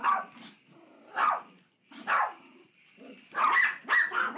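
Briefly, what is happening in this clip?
Yorkshire terriers barking excitedly at a mouse they are chasing: sharp, high yaps in bursts of several quick barks with short pauses between.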